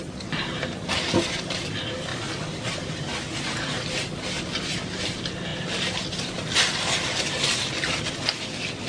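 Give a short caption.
Eating sounds from people eating tacos: chewing and mouth noises with scattered small clicks and rustles.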